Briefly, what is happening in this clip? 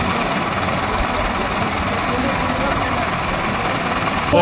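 A vehicle engine idling steadily, with faint voices in the background.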